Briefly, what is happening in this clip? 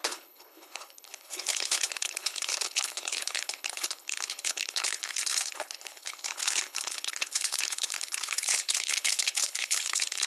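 Candy bar and cookie wrappers crinkling and tearing as hands handle and open them.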